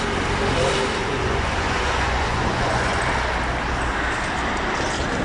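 Street traffic noise with a motor vehicle engine running steadily at idle.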